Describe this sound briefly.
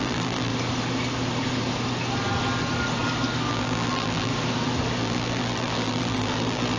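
Aquarium filter pump running steadily, with a constant low hum under the rushing and bubbling of its water return jet.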